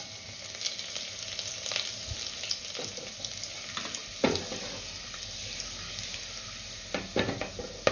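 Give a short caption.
Whole spices, bay leaves among them, sizzling and crackling in hot oil in a pressure cooker as the tempering for biryani begins. They are stirred.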